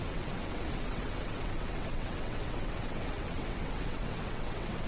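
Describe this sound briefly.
Steady hiss of static-like background noise, with a few thin, constant high-pitched whines running through it and no other event.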